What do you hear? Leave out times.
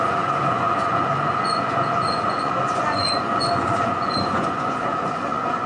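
Melbourne tram in motion, heard from inside the passenger cabin.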